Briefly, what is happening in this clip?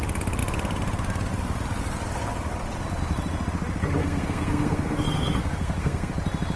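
Motorcycle engine running steadily at low speed while riding through a traffic jam, with a few short horn beeps from other vehicles.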